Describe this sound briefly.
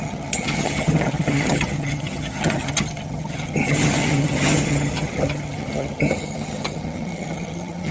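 Scattered knocks and clatter of hands and gear on a small boat's hull while a caught fish is handled, with wind on the microphone.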